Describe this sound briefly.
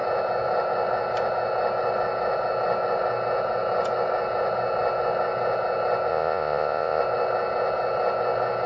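Lionel model diesel locomotive's onboard sound system playing a steady diesel engine idle through its small speaker.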